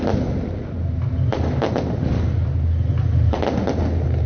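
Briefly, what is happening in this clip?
Aerial fireworks shells bursting overhead.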